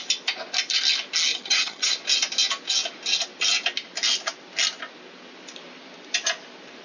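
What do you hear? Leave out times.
Hand ratchet clicking as it runs down the blower-housing bolts on a small engine.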